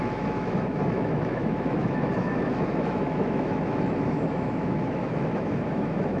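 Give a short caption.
Steady rumble of a train of coaches running past on the rails, with a faint high steady whine throughout.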